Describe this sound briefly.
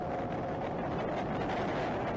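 Denzel Rush 4 electric dirt bike at road speed: a steady rush of wind and road noise on the handlebar camera, with a faint electric motor whine that slowly falls in pitch as the bike slows.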